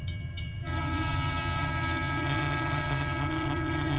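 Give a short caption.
Train sounds.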